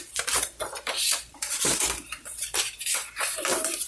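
Pages of a handmade junk journal turned by hand: a series of faint, short papery rustles and flicks, the loudest about two seconds in.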